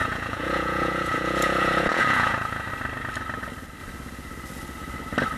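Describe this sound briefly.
Off-road dirt bike engine revving in bursts on a rough trail.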